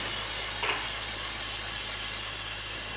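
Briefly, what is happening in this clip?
Aerosol can of brake cleaner spraying in one long, steady hiss onto a brake caliper.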